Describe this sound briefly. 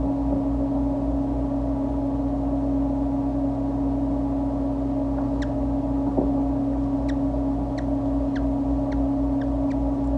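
A steady, loud electrical hum made of several fixed tones.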